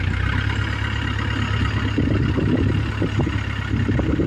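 Diesel engine of a tracked rice-hauling cart loaded with sacks of paddy, running under load as the cart crawls across the field. It is a steady low drone, with rougher, louder pulses from about two seconds in.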